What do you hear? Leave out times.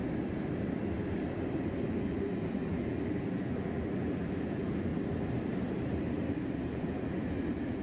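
A freight train of hopper wagons behind an electric locomotive passing close by on the track, its wheels running loud and steady on the rails.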